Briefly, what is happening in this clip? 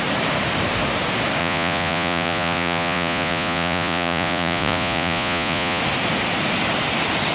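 Tortum Waterfall's water falling, a loud, steady rushing that does not let up.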